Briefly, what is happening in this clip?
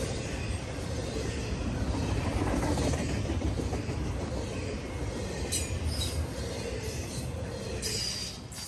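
Double-stack intermodal freight train's container cars rolling past: a steady rumble of steel wheels on rail, with wavering high wheel squeal and occasional sharp clicks.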